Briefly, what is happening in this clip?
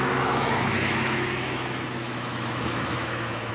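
Highway traffic passing close by.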